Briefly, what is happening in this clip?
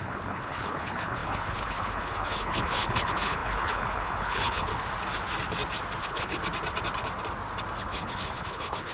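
Pencil scratching faintly in short strokes as it traces around the edge of a cardboard template on a van's painted metal roof.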